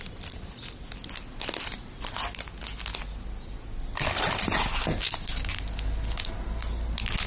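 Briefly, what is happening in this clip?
Plastic and foil wrappers of individually wrapped chocolate bonbons crinkling as the candies are picked out of a cardboard box and handled. The crinkling comes in irregular bursts.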